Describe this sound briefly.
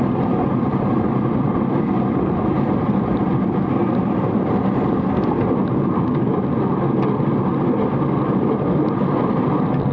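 Steady rush of wind on the microphone of a camera on a road bike riding at about 34 km/h, mixed with road noise.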